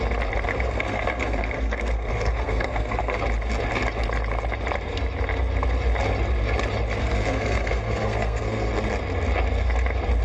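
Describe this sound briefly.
A Trailmaster 200 XRX's small engine runs steadily as the vehicle moves along a dirt trail, with a heavy low rumble throughout.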